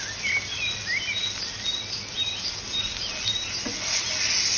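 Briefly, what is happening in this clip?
Background nature-sound track of birds chirping, with insects trilling in short repeated pulses, over a steady high hiss.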